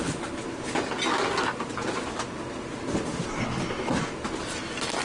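Light scattered clicks and rustling of hands sifting through a pile of loose cartridges to find a dropped pin, with one sharper click about three and a half seconds in.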